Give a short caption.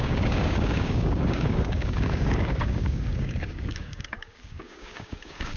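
Wind buffeting a handlebar-mounted GoPro and mountain-bike tyres rolling over a dirt and gravel trail.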